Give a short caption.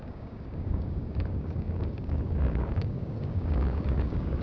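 Wind rushing over the microphone of a camera on a moving bicycle, a steady low rumble, with scattered faint clicks.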